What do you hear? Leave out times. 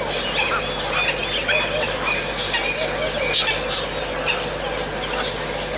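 A chorus of many wild birds calling over one another: dense short chirps, trills and whistles, with a few sharp single notes standing out.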